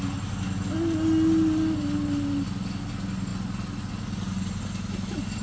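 Gasoline lawn mower engine running steadily, an even low drone. About a second in, a higher held tone sounds for under two seconds, sinking slightly in pitch.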